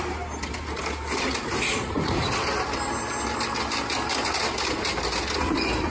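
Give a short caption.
Diesel engine of an automated side-loader garbage truck running steadily, with several sharp knocks and bangs as the truck works curbside carts with its lifting arm.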